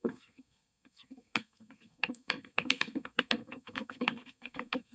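Wooden craft stick stirring sticky glue slime in a plastic bowl: a run of small wet clicks and squelches, sparse at first and quick and dense from about two seconds in.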